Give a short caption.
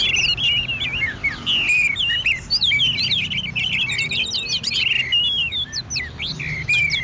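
Orange-headed thrushes (anis merah) singing in a dense, overlapping chorus of fast, varied twittering phrases, like birds at a songbird contest.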